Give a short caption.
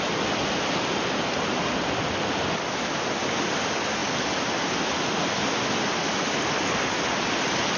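Whitewater of a river rapid rushing steadily and loudly, heard close up from a kayak sitting in the rapid.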